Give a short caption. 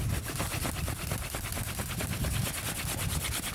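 Hand-drill friction fire: a long wooden spindle spun between the palms, grinding into a wooden board with a fast, dry chattering rub.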